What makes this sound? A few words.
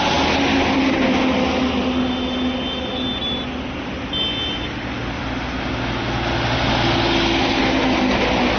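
traffic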